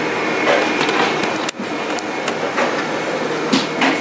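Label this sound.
serving tongs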